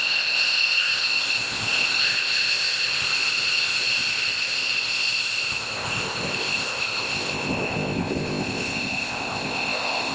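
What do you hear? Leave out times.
Twin turbofan engines of a JASDF F-15J fighter at taxi power: a steady high whine over a rushing jet noise.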